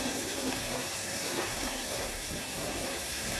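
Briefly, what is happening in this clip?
Self-service high-pressure washer lance spraying a jet of water onto a motor scooter.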